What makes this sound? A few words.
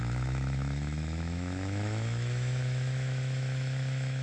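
motorcycle exhaust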